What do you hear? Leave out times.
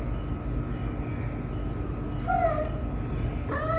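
A cat making three short meowing 'kroo' calls.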